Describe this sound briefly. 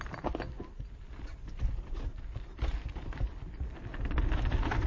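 Downhill mountain bike descending a dirt trail: wind buffeting the helmet-mounted camera's microphone as a heavy rumble, tyres rolling over loose dirt and stones, and the bike's chain and frame rattling and knocking over bumps.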